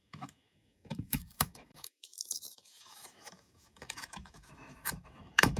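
Hands working on a plastic console with a paper template and painter's tape: scattered scratches, light tearing and clicks, the loudest just before the end.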